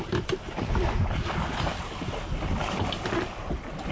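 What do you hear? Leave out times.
Wind buffeting the microphone on a small boat at sea.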